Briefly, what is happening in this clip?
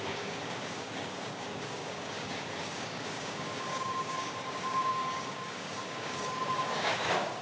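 Freight train cars rolling past on the rails, a steady rumble and rattle of wheels. Thin wheel squeals come and go, and there are a few sharp clanks.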